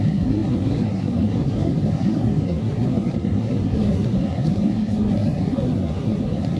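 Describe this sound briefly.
Steady in-cabin noise of an Airbus A321-200 in its climb after takeoff: a constant low roar of the engines and rushing air.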